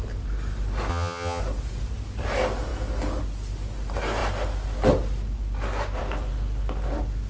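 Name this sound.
hairbrush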